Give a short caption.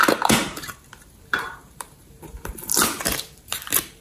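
Store-bought slime and its small plastic containers being handled over a bowl: irregular clicks and crackles of plastic lids and packaging being opened, mixed with bursts of slime being squeezed and squished.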